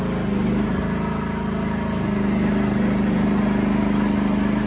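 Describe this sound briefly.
Gasoline Briggs & Stratton engine of an AGT Industrial QH-12 mini excavator running steadily while its hydraulic controls are worked. The engine note grows stronger for several stretches as the machine is operated.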